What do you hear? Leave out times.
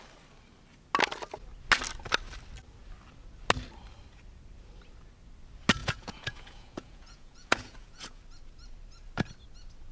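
Gerber hatchet chopping and splitting firewood into kindling.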